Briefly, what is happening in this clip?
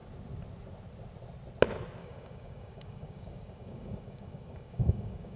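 Aerial fireworks going off.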